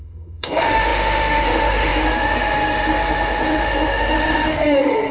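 Fusan FB2 milling head's single-phase motor and oil-bath six-speed gearbox switched on with a sudden start, running steadily for about four seconds, then switched off and spinning down, its pitch falling as it slows.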